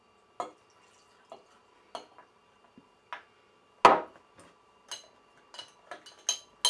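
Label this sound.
spoon in glass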